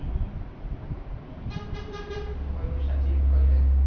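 A vehicle horn sounds a few quick toots a little before the middle, then a deep engine rumble builds up and stays loud, as of a vehicle passing close by.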